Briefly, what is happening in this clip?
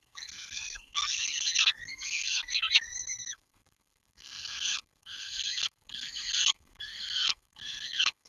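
Peregrine falcon chicks giving harsh, wheezy food-begging calls while being fed.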